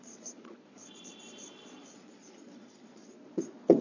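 Dry-erase marker writing on a whiteboard: a run of short, faint scratchy strokes as a word is written out, with a thin high squeak from the marker tip for about a second, starting about a second in.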